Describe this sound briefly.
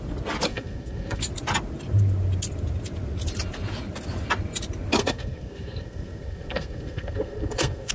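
Hands handling small plastic parts and a clip-on lamp: scattered light clicks and taps.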